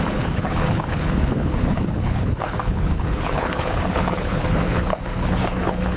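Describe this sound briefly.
Vehicle engine humming steadily at low speed while driving along a dirt and gravel track, with wind rushing over the microphone.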